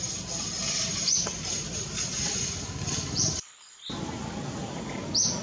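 Forest ambience: a short, high, falling chirp repeats three times about two seconds apart over a thin steady high tone and a soft background hiss. The sound cuts out for about half a second a little past halfway.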